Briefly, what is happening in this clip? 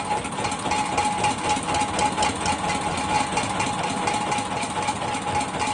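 Fishing boat's engine running steadily with a fast, even chugging rhythm and a steady hum.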